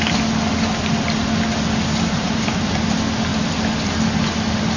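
English bulldogs breathing noisily, a steady low drone with scattered small clicks and mouth smacks.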